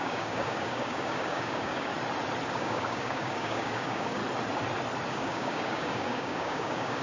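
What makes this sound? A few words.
stream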